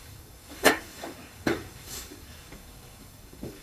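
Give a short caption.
Sharp clicks of golf clubs striking balls at a driving range, about seven of them at irregular intervals.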